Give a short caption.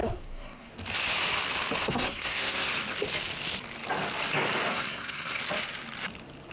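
Kitchen sounds: metal tongs clinking against a pot of chicken broth.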